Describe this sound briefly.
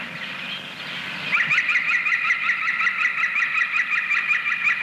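Birds calling in a rapid, chattering stream, in three long stretches with short breaks between them.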